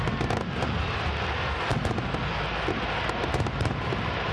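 Aerial fireworks display: a dense, unbroken run of shell bursts, deep booms rumbling together under many sharp pops and crackles from the glittering stars, loud throughout.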